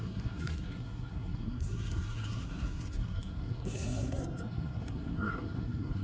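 Steady low outdoor rumble, with brief bursts of high clicking and hiss about one and a half and three and a half seconds in, and a single short bird chirp about five seconds in.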